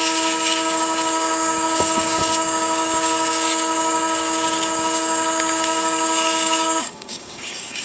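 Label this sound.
spray gun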